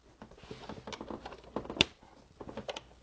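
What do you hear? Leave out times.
Spring clips on the plastic air filter box lid of a BMW E90 being snapped back into place: several sharp plastic clicks over light handling noise.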